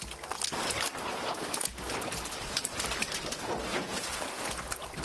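Wind buffeting the microphone in uneven gusts, with scattered knocks and clatter as fish are handled on the boat deck.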